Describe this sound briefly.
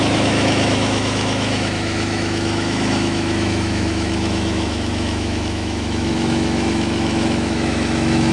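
Turbocharged 3.6L Jeep Wrangler V6 idling steadily as it warms up after first startup with a newly installed turbo kit, running until the thermostat opens.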